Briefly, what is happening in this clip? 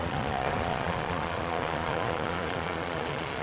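A heavy engine running steadily.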